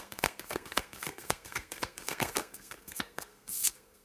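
A tarot deck being hand-shuffled, with rapid, irregular light clicks and taps of cards slipping and slapping against each other. A short swish comes near the end.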